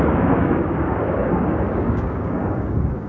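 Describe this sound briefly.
Jet noise from the Snowbirds' CT-114 Tutor jets making a pass.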